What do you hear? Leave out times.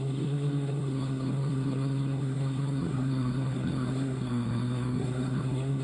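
Multicopter's electric motors and propellers humming loudly close to the onboard camera.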